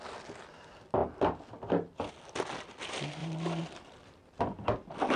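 Clear plastic packaging bag crinkling and rustling as vacuum attachments are pulled out of it, with several sharp knocks of hard plastic parts being set down on a table.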